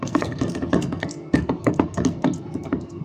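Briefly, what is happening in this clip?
Hand squeezing and mixing chicken pieces in a thick yogurt spice marinade in a steel bowl.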